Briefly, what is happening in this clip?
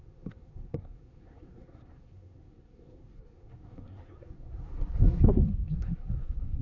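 Double-bladed kayak paddle dipping and splashing through lake water.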